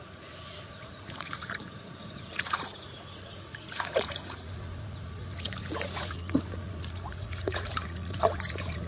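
A hooked fish thrashing at the surface as it is played on a fly line, making a series of irregular short splashes and water slaps.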